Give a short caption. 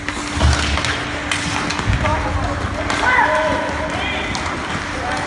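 Ice hockey in an indoor rink: skate blades scraping on the ice and several sharp clacks of sticks on the puck and ice, with spectators and players calling out in the background.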